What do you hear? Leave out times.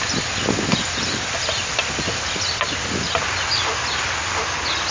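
Diced onion and garlic sizzling steadily in hot oil in a cast iron pan over an open wood fire.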